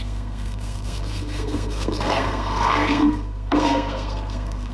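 A long slicing knife sawing back and forth through a smoked turkey breast with a peppery crust, the strokes rasping and scraping against a wooden cutting board. The scraping swells after about two seconds, and a sharp knock comes a little later, about three and a half seconds in, as the blade meets the board.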